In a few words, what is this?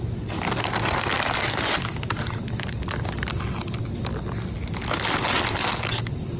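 plastic packaging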